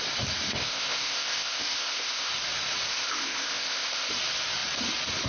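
Chicken sizzling steadily in a hot, oil-free pan under a grill press, with a few faint knocks in the background.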